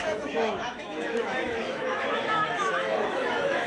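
Several people talking over one another: indistinct overlapping chatter.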